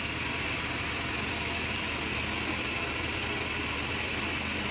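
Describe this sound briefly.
Band sawmill running steadily, its blade ripping lengthwise through a trembesi (rain tree) cant, with a steady hiss from the cut over the hum of the mill's drive.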